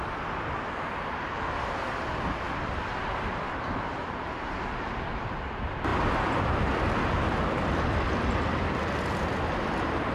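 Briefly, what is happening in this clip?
Steady rushing jet engine noise from an Emirates Airbus A380's four Engine Alliance GP7200 turbofans as it flies low near the airport.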